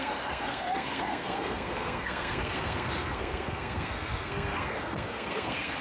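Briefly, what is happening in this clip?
Arrma Fireteam radio-controlled car with a brushless motor running on 8S power.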